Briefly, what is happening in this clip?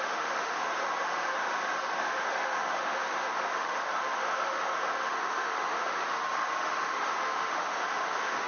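Puffed-snack production line machinery running: a steady mechanical drone and hiss with several steady high whines.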